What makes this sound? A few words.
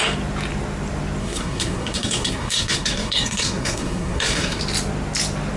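fork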